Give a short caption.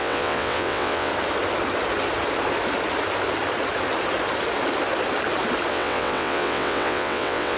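Flowing water, a steady even sound that does not change or break.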